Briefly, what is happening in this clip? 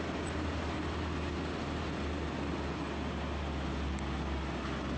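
Heavy diesel trucks driving past close by: a concrete mixer truck and a dump truck, their engines running with tyre and road noise.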